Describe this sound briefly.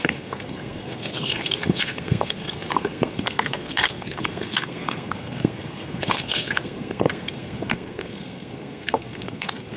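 Irregular crinkling and sharp clicks from a crumpled white object being handled close to the microphone, in scattered clusters with short quiet gaps.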